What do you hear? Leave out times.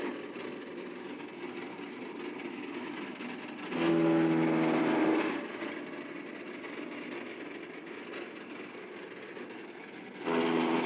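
Electric chaff cutter (motor- and belt-driven grass and straw cutting machine) running steadily.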